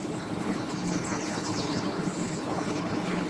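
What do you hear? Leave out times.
Yamaha SHO V MAX 250 outboard on a bass boat running steadily at idle as the boat motors slowly away from the dock, a constant engine hum.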